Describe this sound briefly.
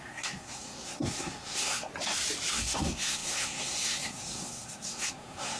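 Irregular rubbing and scratching strokes.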